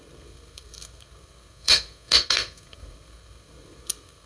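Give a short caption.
Sharp metallic clicks from a two-jaw bearing puller working on a keyless drill chuck as its forcing screw is turned against the retaining collet.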